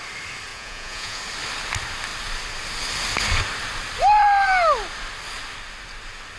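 Rushing whitewater of a big, fast rapid heard close up from the canoe, with water splashing over the boat and camera. Two sharp knocks come a second and a half apart, and about halfway through a short whoop rises and falls.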